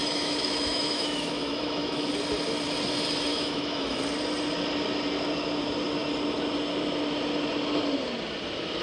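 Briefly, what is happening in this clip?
Scale RC Liebherr 960 SME hydraulic excavator running, a steady hum with mechanical whirring as its tracks drive it onto a low-loader trailer.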